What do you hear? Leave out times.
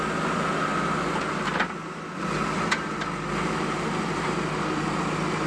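JCB 3DX backhoe loader's diesel engine running continuously while the backhoe digs, rising and falling with the hydraulic load, with a steady high whine over it. A few short knocks come from the bucket and arm working the soil.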